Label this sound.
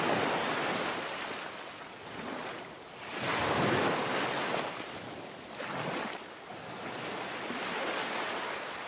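ocean waves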